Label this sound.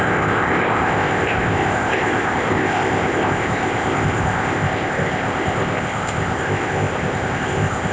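ambient noise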